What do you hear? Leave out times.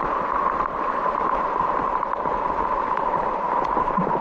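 Water gurgling and trickling steadily, with many small irregular pops and splashes.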